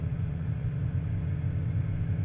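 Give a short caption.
Tow vehicle's engine running steadily while driving with a boat in tow.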